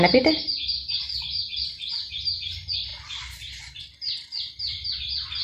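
A small bird chirping in a fast, even series of short high-pitched notes, about four a second, with a short break about halfway through.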